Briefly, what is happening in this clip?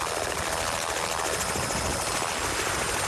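Helicopter turbine and main rotor running loud and steady as the machine settles onto the snow and keeps running on the ground, with a steady high whine above the rotor noise.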